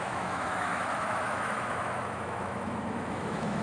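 Steady outdoor background noise: an even rush with a faint low hum underneath, with no distinct events.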